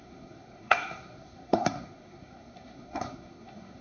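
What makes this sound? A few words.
metal kitchenware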